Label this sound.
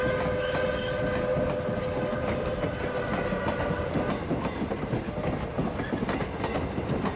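steam train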